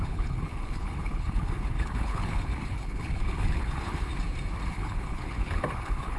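Wind rumbling on the microphone and water washing around a small wooden outrigger boat at sea, with a single knock about five and a half seconds in.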